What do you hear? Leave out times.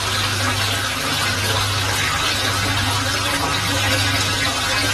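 Aquarium water splashing and trickling from a filter return pouring in from above, with air-stone bubbles, as a steady hiss. Under it a steady low hum from a pump.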